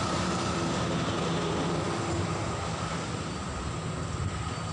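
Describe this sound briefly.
An engine running steadily with a low drone.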